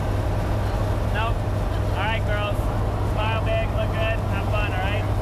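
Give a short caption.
Loud, steady drone of a skydiving jump plane's engines heard inside the cabin during the climb.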